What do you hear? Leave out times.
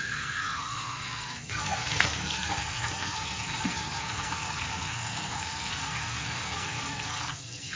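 Water running steadily from a tap into a sink while hands scoop and splash it onto the face, rinsing off a face mask.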